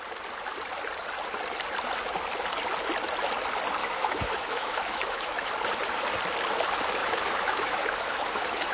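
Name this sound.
running water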